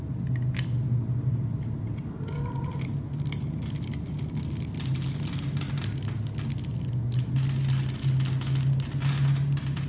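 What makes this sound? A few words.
soap cutting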